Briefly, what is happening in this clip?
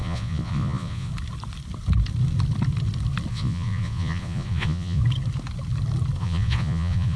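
Underwater recording: a steady low rumble of moving water with a faint steady hum above it and scattered small clicks.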